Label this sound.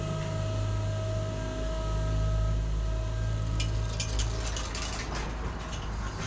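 bicycle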